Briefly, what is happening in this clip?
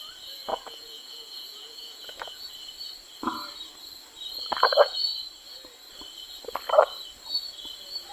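Crickets chirping steadily.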